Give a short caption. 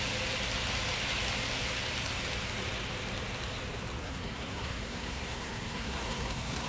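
Model trains running on the layout's track: a steady rushing whirr of small motors and wheels on rails.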